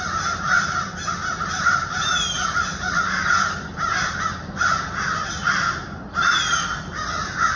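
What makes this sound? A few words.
animal calls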